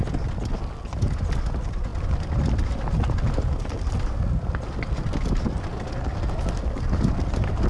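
Sur Ron X electric dirt bike ridden along dirt singletrack: wind buffeting the helmet-mounted microphone over the rumble of tyres on dirt, with frequent clicks and rattles from the bike, stones and brush.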